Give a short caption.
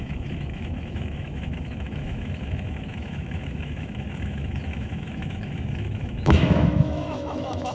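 Liquid nitrogen hitting warm water in a metal drum, with a loud rush of boiling and hissing that settles into a steady hiss.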